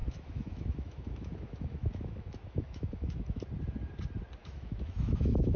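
Wind buffeting the microphone: an uneven low rumble that swells and fades, with a stronger gust near the end.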